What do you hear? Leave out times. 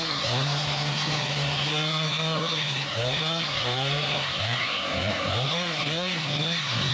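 Husqvarna 395 XP two-stroke chainsaw cutting into a trembesi trunk at high revs, its engine pitch dipping and recovering over and over as the chain bites into the wood.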